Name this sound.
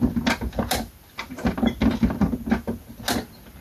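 dishwasher controls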